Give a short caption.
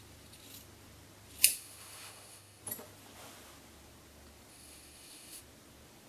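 Scissors snipping through the sewn layers of cotton fabric at a placemat's corners, trimming away the seam allowance. The snips are short and sharp, about five in all, spread out.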